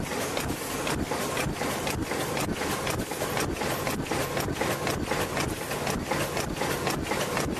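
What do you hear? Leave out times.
Paper bowl forming machine running at production speed.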